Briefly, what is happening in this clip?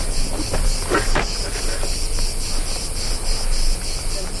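Insects chirping in a steady, high-pitched pulsing chorus, with scattered soft clicks and rustles.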